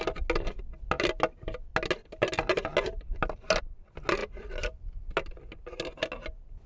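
Two deer antlers rattled and ground together by hand in a run of short scraping, clattering bouts, stopping about six and a half seconds in: antler rattling, which imitates bucks sparring.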